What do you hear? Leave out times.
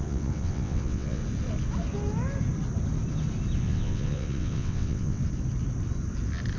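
Low wind rumble on the microphone during an open chairlift ride, under a steady high-pitched insect drone, with faint distant voices.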